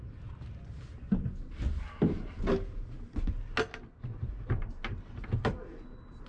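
Thermal imaging camera being set back into its charging mount: a string of sharp clicks and knocks, about eight, starting about a second in, over a low steady hum.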